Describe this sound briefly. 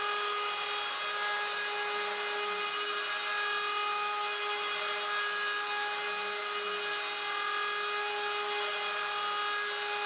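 CNC router spindle whining steadily as an end mill cuts 6061 aluminium.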